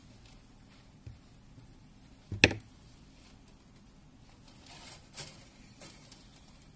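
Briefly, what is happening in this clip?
Close-up handling sounds of small pliers and fingers working a thin wire loop and metal hook on a handmade mandula lure: scattered small clicks and rustles.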